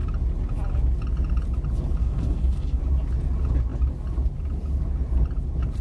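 Steady low rumble of a moving train heard inside the carriage, with faint voices in the background.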